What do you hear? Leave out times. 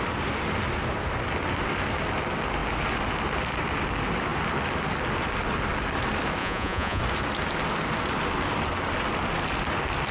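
A steady even hiss of noise with faint scattered ticks, serving as the masking sound of a subliminal-affirmations track.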